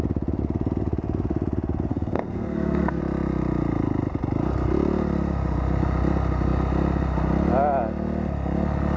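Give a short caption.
Honda CRF250R dirt bike's single-cylinder four-stroke engine running steadily under the rider, heard close from a helmet camera.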